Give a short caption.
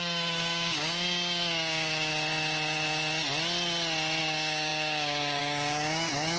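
Stihl two-stroke chainsaw at full throttle cutting through mahogany branches.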